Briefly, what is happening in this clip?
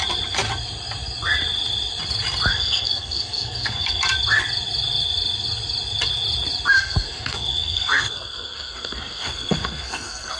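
Insects trilling high-pitched in the background in short repeated pulses, with scattered clinks and knocks as the wire-hooked roasted rats are handled and lifted out of the clay pot oven.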